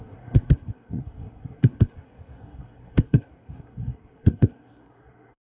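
Intro sound of percussive beats: four double knocks, about one and a third seconds apart, with softer thumps between them over a faint hiss. It cuts off abruptly to silence about five seconds in.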